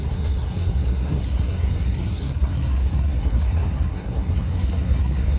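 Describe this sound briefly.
City street traffic: a steady low rumble of vehicles running.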